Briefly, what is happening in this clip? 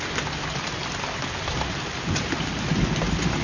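Steady rain falling in a thunderstorm.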